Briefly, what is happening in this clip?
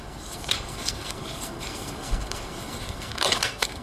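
Stickerless plastic Ivy Cube puzzle being twisted by hand, its pieces clicking as the faces turn: about a dozen sharp, irregular clicks.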